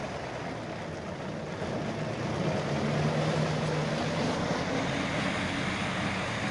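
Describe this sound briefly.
A tractor engine and its PTO-driven sugarcane harvester attachment running steadily while cutting and gathering standing cane.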